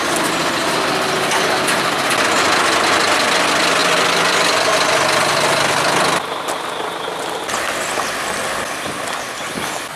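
Motor vehicle engine running under a loud, noisy rush that stops abruptly about six seconds in, giving way to quieter outdoor traffic noise.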